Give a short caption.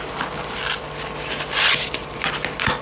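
Long fingernails tapping and scratching on a stack of tarot cards.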